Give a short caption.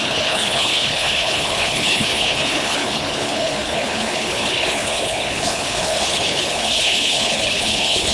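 Self-service car wash lance spraying thick active foam onto a car body: a steady hiss with a low steady hum beneath it.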